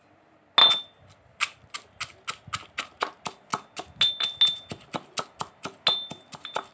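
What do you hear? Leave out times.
Kitchen utensils clattering.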